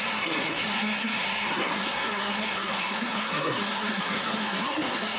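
Toilet flushing: a steady rush of running water from the bowl and tank.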